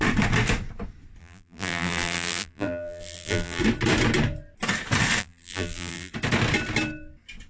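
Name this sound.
food processor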